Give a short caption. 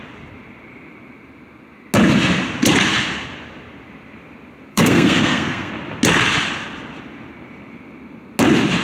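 Aerial fireworks shells bursting.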